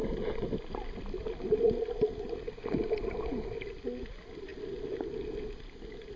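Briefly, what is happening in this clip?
Muffled underwater water noise heard through a submerged camera: a low rumble with swishing and gurgling.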